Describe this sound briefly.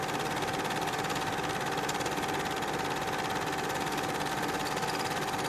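Super 8 film projector running, a steady mechanical whir with a constant hum-like tone.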